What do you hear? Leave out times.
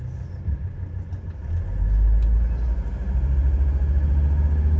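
Mercedes-Benz 300D's five-cylinder diesel engine running.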